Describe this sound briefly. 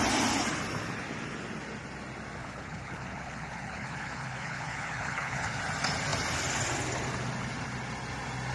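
Road traffic: a vehicle engine rises steadily in pitch as it accelerates past, the loudest sound, and cuts off abruptly; later two more vehicles go by, each a brief swell of noise.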